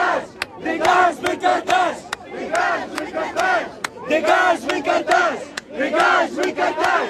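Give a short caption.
A large crowd of protesters chanting slogans in unison, in a steady rhythm of short shouted phrases repeated over and over.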